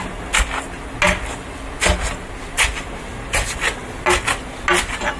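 Pestle pounding vatha narayanan leaves in a stone mortar, the leaves already crushed to a wet pulp ready for juicing. The strikes come roughly every three-quarters of a second, quicker near the end.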